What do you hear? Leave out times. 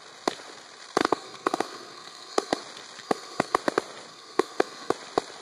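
Fireworks going off: a rapid, continuous crackle of many small sharp bangs over a steady hiss.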